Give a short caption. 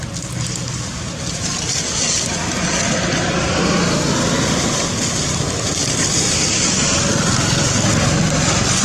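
A motorcycle engine running steadily.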